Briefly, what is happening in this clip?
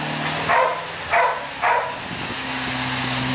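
A dog barking in short groups of two to four barks, over the steady hiss of ground fountain fireworks spraying sparks.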